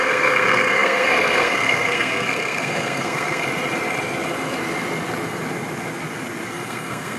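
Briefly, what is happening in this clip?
Model railway train running along the track: a steady whirring of the locomotive's small electric motor and the rumble of its wheels.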